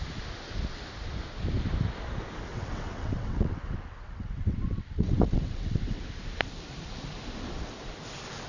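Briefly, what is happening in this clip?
Wind buffeting the microphone in uneven gusts over waves breaking and washing on a shingle beach.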